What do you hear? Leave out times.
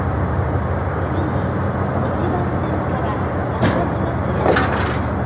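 Oil tank wagons of a freight train rolling past a station platform: a steady low rumble from the wheels and running gear, with a couple of sharp clacks from the wheels late on.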